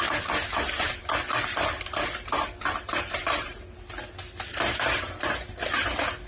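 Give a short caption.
Rapid, irregular clattering and clacking of hard plastic as a cat paws and scrabbles at a plastic food bin and vertical window blinds.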